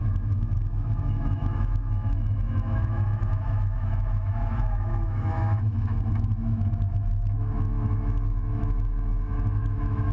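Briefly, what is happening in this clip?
Race car engine heard from inside the stripped, open cockpit at racing speed, its pitch climbing in long sweeps as it pulls through the gears.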